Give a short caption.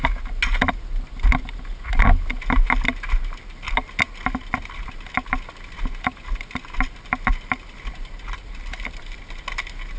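GoPro HD camera rattling in its mount on a mountain bike riding down a gravel forest trail: irregular clicks and knocks over a steady low rumble.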